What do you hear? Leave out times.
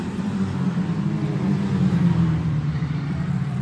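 Engines of a pack of small saloon racing cars running hard around an oval, their pitch rising and falling as they accelerate out of the bends and lift for the turns.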